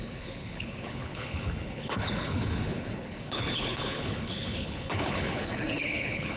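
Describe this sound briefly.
Badminton rally.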